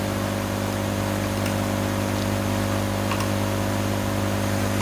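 Steady low electrical hum on the recording, with a few faint clicks of a computer mouse.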